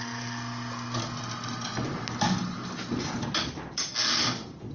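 Electric overhead hoist motor humming steadily, stopping about a second in. Then the aluminum jon boat it has lifted, hanging from a single bowstring, knocks and clicks as a man shifts his weight on it during a load test of the string, with a loud scraping thump a little after four seconds.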